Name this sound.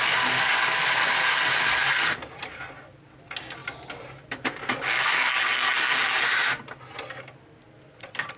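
screwdriver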